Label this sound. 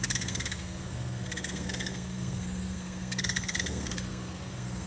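animal call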